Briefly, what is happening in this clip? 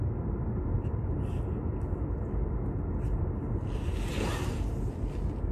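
Outdoor riverside ambience.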